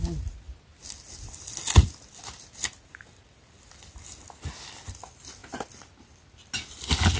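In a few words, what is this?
rustling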